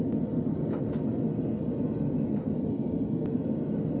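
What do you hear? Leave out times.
Gas burner of a home-made metal-melting furnace running with a steady rushing roar. A few light metal clicks and clinks from the skimming and stirring tool sound over it.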